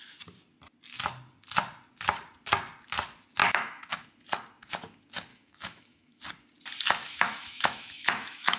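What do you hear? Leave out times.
Chef's knife chopping green onion on a wooden cutting board.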